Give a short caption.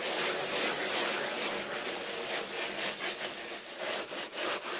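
A plastering trowel scrapes over fresh hemp-lime plaster on a wall in quick repeated strokes.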